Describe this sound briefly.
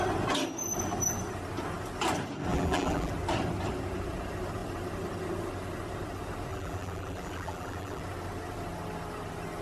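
Diesel engine of an amphibious excavator running steadily as the machine crawls onto a lowbed trailer.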